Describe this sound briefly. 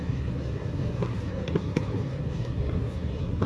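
Tennis rally: several short, sharp pops of a racket striking the ball and the ball bouncing on the hard court.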